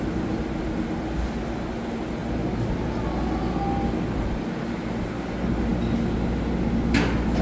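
EMU3000 electric multiple unit pulling out of the platform, a steady electric hum that grows louder about five seconds in as the cars pass. A short rush of noise comes about seven seconds in.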